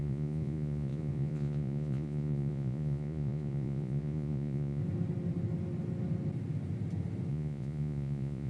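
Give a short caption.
Combine harvester running steadily while cutting soybeans, its engine and threshing drone heard inside the cab.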